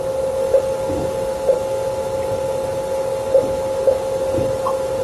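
RxP ultrasound biometer sounding a faint steady tone with short pips about a second apart as it acquires axial-length readings through the water-filled immersion shell.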